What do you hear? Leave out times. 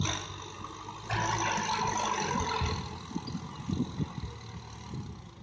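Kubota tractor's diesel engine running as it pulls a rear rotary tiller through dry soil.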